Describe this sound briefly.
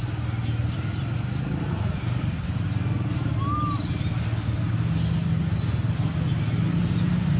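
A young long-tailed macaque giving short, arched coo calls.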